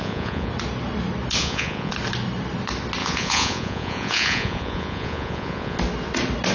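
Plastic play-dough tubs and lids being handled, giving scattered light clicks and taps, more of them near the end, over a low room hum.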